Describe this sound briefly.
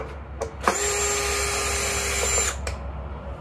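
Cordless drill-driver with a 4 mm hex bit backing out deck screws: a few clicks as the bit is seated.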